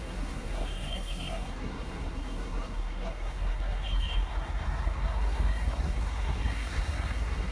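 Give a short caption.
Outdoor roadside din: many people talking at once over a steady low rumble of traffic and bus engines, with short vehicle horn toots.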